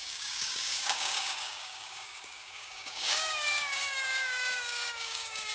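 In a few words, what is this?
clockwork toy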